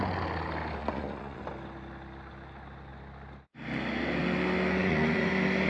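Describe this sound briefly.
The Rotax 912ULS engine and propeller of a Just Aircraft SuperSTOL running at high power as the plane takes off and climbs out. It is loud and steady.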